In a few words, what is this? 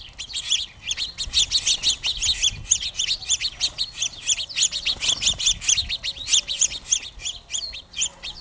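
finch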